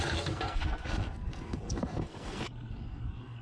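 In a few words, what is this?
fish splashing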